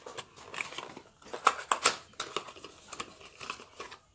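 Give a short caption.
Crinkling and tearing of packaging as a small paperboard product box is opened by hand.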